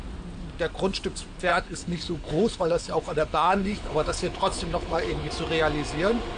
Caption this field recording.
Das Grundstück in der Eifflerstraße ist von der Finanzbehörde Hamburg als Kreativimmobilie ausgeschrieben worden. Kurt Reinke (STEG) erläutert dem Gartenkunstnetz das Kaufangebot und den Bebauungsplan der STEG.